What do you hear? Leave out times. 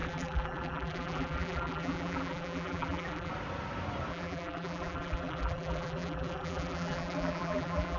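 Steady city traffic noise from a busy multi-lane road below, with faint long-held tones drifting over it.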